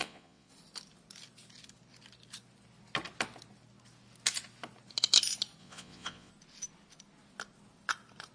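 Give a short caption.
Metal clicks and clinks as pliers and fingers work the retaining nut off a solenoid valve's coil, with the small nut and washer knocking onto the desk.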